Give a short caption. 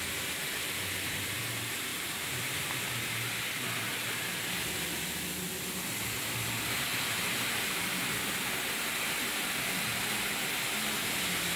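100 A plasma cutter arc hissing loudly and steadily as the CNC torch cuts steel plate, with a low hum beneath.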